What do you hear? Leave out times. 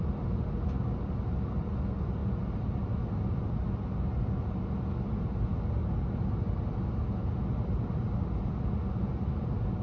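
Interior running noise of an E2 series Shinkansen car in motion.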